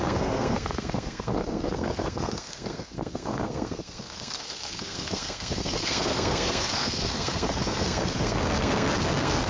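Loud wind rumble buffeting the microphone from the rush of air on a fast run down a groomed ski slope. A higher hiss grows louder about six seconds in.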